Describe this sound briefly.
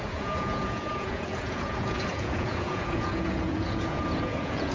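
Street traffic dominated by the low rumble of heavy diesel vehicles running, a backhoe loader and a loaded truck among them.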